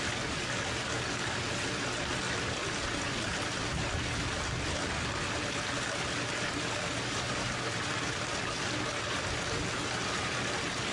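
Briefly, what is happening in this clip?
Heavy rain pouring steadily, drops pelting the surface of a swimming pool and a lawn in an even, unbroken hiss.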